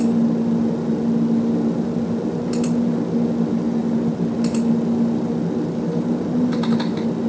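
Steady low electrical or ventilation hum of the room, with a few faint sharp clicks roughly two seconds apart and a short cluster of clicks near the end.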